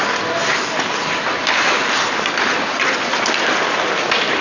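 Ice hockey in play: skate blades scraping and hissing on the ice, with several sharp clacks of sticks and puck.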